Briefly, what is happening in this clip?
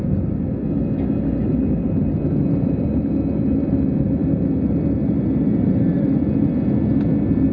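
Airbus A320-200 jet engines at takeoff thrust, heard from a cabin window seat beside the engine: a steady, loud rush of engine and air noise with a constant low hum, through the takeoff roll, rotation and lift-off.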